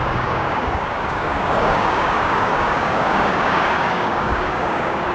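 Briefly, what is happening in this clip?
Road traffic noise: a steady rush of tyres on the road that swells and eases several times as cars pass.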